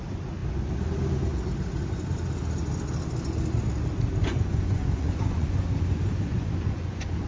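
Low, steady outdoor rumble with two faint clicks, one about halfway through and one near the end.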